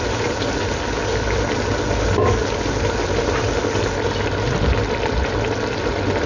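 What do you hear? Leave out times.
Grated onions frying in oil in a stainless steel pot, with a whole chicken laid on them, giving a steady gentle sizzle. There are a few sharp knocks.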